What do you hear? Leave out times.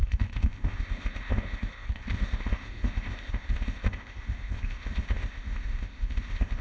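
Wind buffeting the camera microphone as a steady low rumble, with the rattle and frequent small knocks of riding fast over a rough dirt trail.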